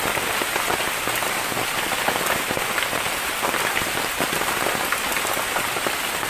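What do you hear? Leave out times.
Steady rain falling on forest foliage and leaf litter: an even hiss with many small drop ticks.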